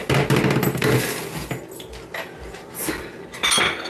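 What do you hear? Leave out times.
Metal sheet pan set down on a glass-top stove.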